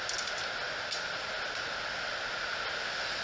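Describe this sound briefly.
A few light clicks and taps of a katana and its scabbard being handled as the blade is slid back into the scabbard.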